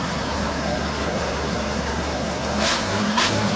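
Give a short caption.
A vehicle engine running steadily at idle.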